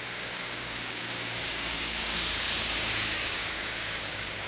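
Heavy rain falling steadily, with passing vans and a pickup running by on the wet road; their engines hum low and their tyres hiss through the water, swelling about halfway through.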